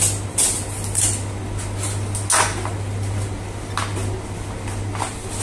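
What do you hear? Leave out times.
Cardboard tea carton handled while its plastic screw cap is twisted: irregular clicks, scrapes and rustles.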